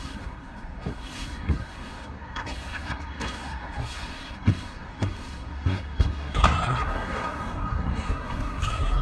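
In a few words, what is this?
machinery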